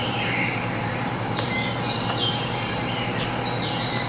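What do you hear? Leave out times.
Birds twittering and chirping continuously.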